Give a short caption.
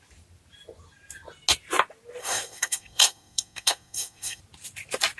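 Scattered light metal clicks and ticks of a small key working the muffler screws of a petrol brush cutter as they are being unscrewed.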